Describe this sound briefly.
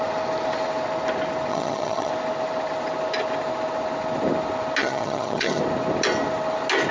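Tractor engine running steadily with a high whine.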